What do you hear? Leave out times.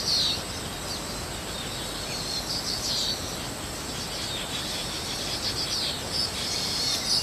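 Swamp-edge ambience: birds chirping and calling in bursts, with short rising whistles, over insect calls and a steady thin high tone.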